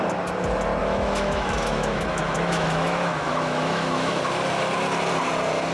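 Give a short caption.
Lowered Chevrolet OBS pickup's engine revving hard on an autocross course, the revs rising and falling repeatedly as the truck accelerates, brakes and turns, with some tyre squeal as it slides through the cones.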